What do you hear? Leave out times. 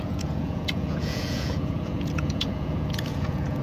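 Eating at close range: chewing and biting into shrimp, with many short sharp clicks and crunches scattered throughout, over a steady low engine hum.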